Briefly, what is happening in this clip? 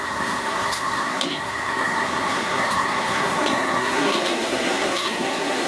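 Metal spatula scraping and clanking against a wok in quick irregular knocks while fried mantis shrimp are stir-fried, over a steady sizzle of hot oil.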